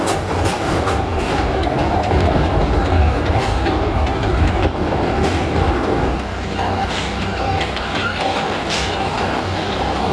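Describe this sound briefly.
Steam locomotive No. 14, a G 3/4 mogul, chuffing and clanking slowly past with hissing steam and rail clatter.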